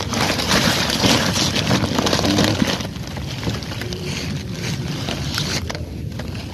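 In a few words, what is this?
rustling straw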